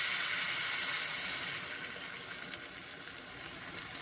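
Broth poured into a hot cast-iron skillet of toasted jasmine rice, splashing and sizzling as it hits the pan. The pour stops about two seconds in, and a quieter steady sizzle carries on.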